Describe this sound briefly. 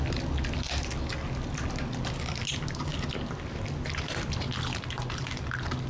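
A large dog chewing and biting raw meat and chicken.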